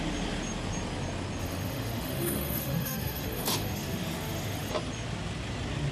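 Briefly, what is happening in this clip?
Slow street traffic: the engines of a box truck and cars running close by as they creep along in a queue, a steady low rumble.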